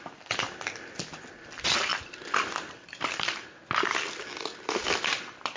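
Footsteps crunching over debris-strewn floor, roughly at walking pace, each step crackling and crinkling over scattered litter and broken ceiling tiles.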